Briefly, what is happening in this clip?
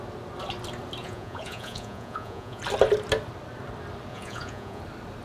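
Dark sauce ladled from a steel bowl into a plastic blender jar: liquid pouring and dripping.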